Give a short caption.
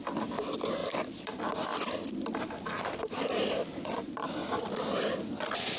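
Chopped onion sizzling as it sweats in hot oil in a Dutch oven, stirred with a utensil that clicks and scrapes irregularly against the pot.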